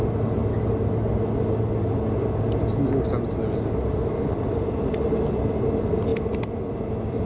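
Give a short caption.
Steady drone of an airliner's jet engines and airflow heard inside the cabin during flight, with a constant low hum and a few steady tones. A few faint clicks sound now and then.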